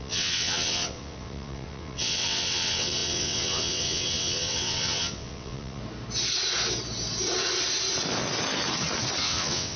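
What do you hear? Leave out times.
Machinery running steadily with a low hum and a broad hiss.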